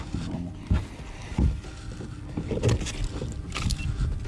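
Handling knocks and bumps on a plastic kayak, a few irregular sharp ones, the loudest about one and a half seconds in, over faint rustling.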